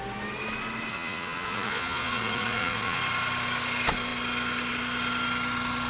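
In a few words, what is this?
truck engine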